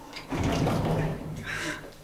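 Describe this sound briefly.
Elevator doors sliding, heard from inside the lift.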